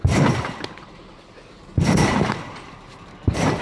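Acon garden trampoline bed and springs taking three bounces, about a second and a half apart. Each bounce is a sharp thud followed by a short noisy tail.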